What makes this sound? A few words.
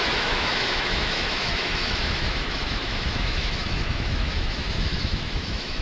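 rocket venting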